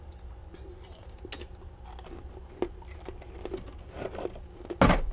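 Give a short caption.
Metal spoon scraping and chipping thick frost buildup inside a mini fridge's freezer.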